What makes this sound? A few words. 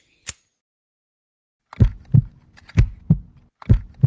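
heartbeat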